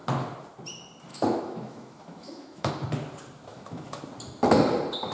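Four heavy thuds of a competitor landing on ninja-course obstacles, a second or more apart, each with an echoing tail, with a few brief high squeaks between them.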